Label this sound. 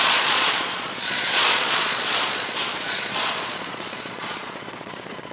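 coins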